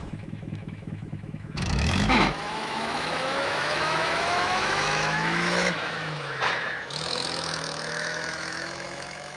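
Small van engine pulling away and accelerating, its pitch climbing steadily, with a dip in pitch about five and a half seconds in before it climbs again.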